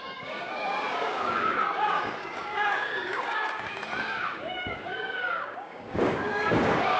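Live crowd shouting and cheering, many voices overlapping. Near the end, two heavy thuds about half a second apart as a wrestler is slammed onto the ring mat.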